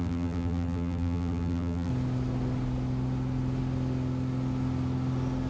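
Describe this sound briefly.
Aerobatic plane's piston engine and propeller droning steadily, heard from inside the cockpit.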